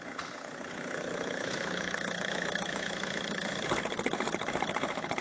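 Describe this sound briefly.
Opel Y22DTR 2.2-litre four-cylinder turbo-diesel engine idling with a steady diesel clatter.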